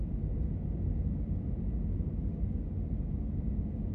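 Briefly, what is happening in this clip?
Airbus A321 jet engines and airflow heard inside the passenger cabin from a window seat over the wing during the descent to land: a steady low rumble with a thin, steady whine running through it.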